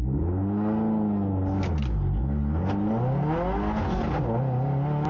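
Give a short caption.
2022 Subaru WRX's turbocharged 2.4-litre flat-four idling on the drag strip start line.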